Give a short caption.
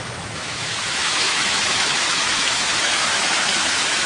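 River water rushing over rock slabs.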